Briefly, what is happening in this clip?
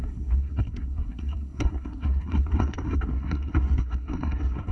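Pram wheels rolling over paving slabs and cobblestones: a steady low rumble with frequent knocks and clicks as the chassis jolts over the stones and joints.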